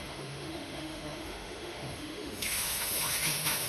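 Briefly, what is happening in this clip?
Water running from a tap into a sink with some splashing.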